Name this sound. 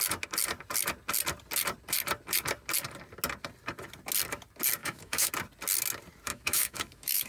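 ratchet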